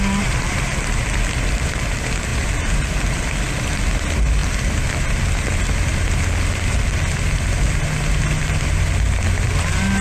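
Steady outdoor hiss over a low rumble, with two short, low pitched calls under a second long, one at the start and one near the end.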